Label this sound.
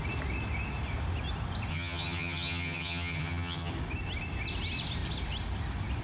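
birds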